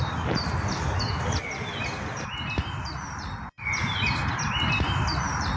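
Small songbirds chirping over and over, short high chirps several a second, over a steady background noise, with a few sharp taps. The sound cuts out for an instant about two-thirds of the way through.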